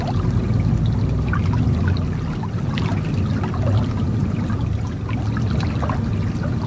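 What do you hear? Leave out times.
Shallow stream flowing: a steady rush of water with small trickling splashes throughout.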